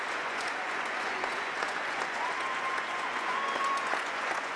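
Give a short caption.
Theatre audience applauding steadily, with scattered shouts and a whistle among the clapping.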